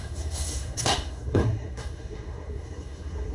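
Two sharp knocks about half a second apart, then a fainter one, as a glass seasoning jar is tapped and shaken over a plate of flour, against a low steady hum.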